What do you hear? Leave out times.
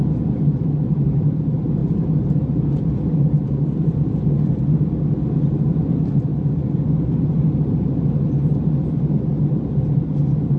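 Airbus A321 cabin noise in flight, heard from a window seat: a steady, even low rumble of engines and airflow.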